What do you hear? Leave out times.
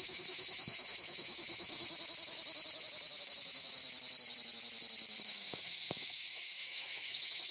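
Cicada (Lyristes plebejus) singing.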